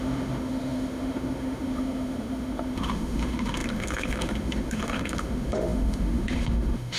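Hot water poured from a kettle into a French press, then, about halfway through, brewed coffee poured from the press into a mug. Two sharp knocks near the end as the press is set down on the stone counter.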